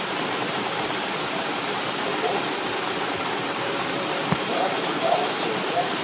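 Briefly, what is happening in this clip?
Pencil scratching on paper in repeated shading strokes, filling in a drawn girl's hair.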